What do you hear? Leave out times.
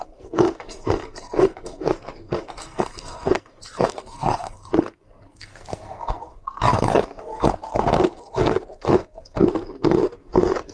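Close-up crunching and chewing of hard, sugar-crusted translucent candy: many crisp crunches in quick succession.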